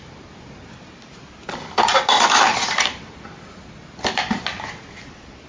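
Blind-box packaging being handled, crinkling and crackling in two bursts: a longer, louder one about one and a half seconds in and a shorter one about a second later.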